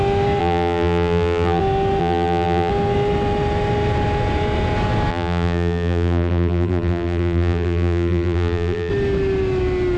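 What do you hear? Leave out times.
BMW S1000RR superbike's inline-four engine heard from the rider's seat, with heavy wind rush.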